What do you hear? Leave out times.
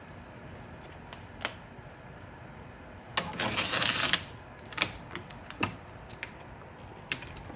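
Gloss black vinyl wrap film being handled by hand on a car's grille trim: scattered light clicks and ticks.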